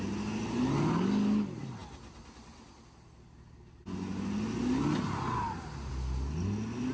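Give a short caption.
Lifted Ford F-450's diesel engine revving hard again and again, its pitch climbing and dropping with each stab of throttle and held steady in a few places, while its 53-inch tires spin through creek mud and water, throwing up spray.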